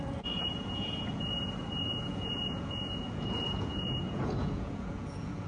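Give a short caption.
Sydney Trains Waratah double-deck electric train at a platform.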